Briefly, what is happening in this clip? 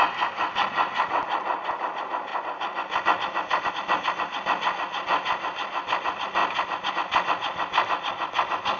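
Model BR 80 steam tank locomotive running along the track, with a rapid, steady pulsing running noise close to the onboard camera.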